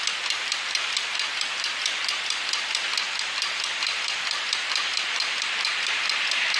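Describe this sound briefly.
Mechanical wind-up kitchen timer running down, its clockwork escapement giving a fast, perfectly even, faint ticking.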